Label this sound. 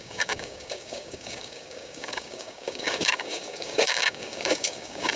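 footsteps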